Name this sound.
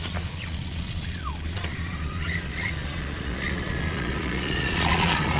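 RC car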